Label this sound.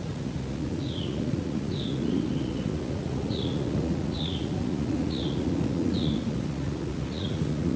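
bird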